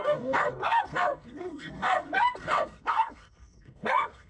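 Small dogs barking repeatedly in play, a rapid run of short barks at first, then fewer and more spaced out in the second half.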